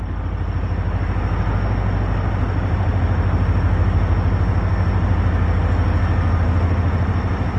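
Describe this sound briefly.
Canadian Pacific diesel locomotive approaching at slow speed, its engine running with a steady deep rumble and a thin high whine.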